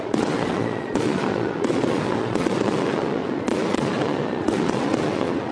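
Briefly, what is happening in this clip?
Fireworks going off in a dense, unbroken barrage, with many bangs and crackles overlapping and no pause between them.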